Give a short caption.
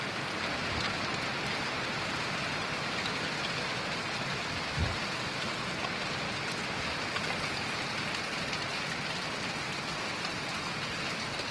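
Steady rain falling on leaves and a corrugated roof, an even hiss throughout.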